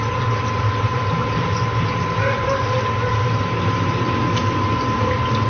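Steady mechanical hum with a constant high whine running under it, and a couple of faint light clicks near the end.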